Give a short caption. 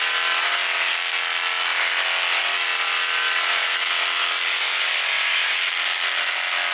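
Corded electric horse clippers running with a steady hum as they are worked across a horse's back, cutting the coat.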